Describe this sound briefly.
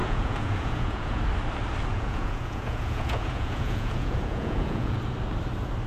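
A car driving on wet roads in the rain: a steady low rumble with the hiss of tyres on wet tarmac.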